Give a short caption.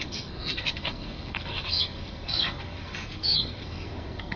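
Birds chirping in short, scattered calls, with a few sharp clicks and light knocks as fuel-filter parts are handled.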